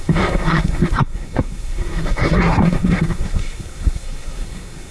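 Muffled knocks and rustling close to the microphone, in two clusters, over a low steady hum.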